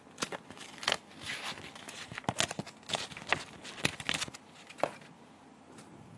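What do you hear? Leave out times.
Stickers being peeled off a glossy backing sheet, the sheet crinkling and crackling as it is handled. The sound comes in irregular bursts of sharp crackles and clicks with short quiet pauses between them.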